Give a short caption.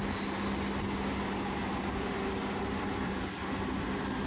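Class 156 Super Sprinter diesel multiple unit pulling away from the platform, its underfloor diesel engines working hard as it accelerates.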